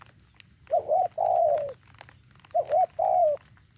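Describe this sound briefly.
Spotted dove cooing.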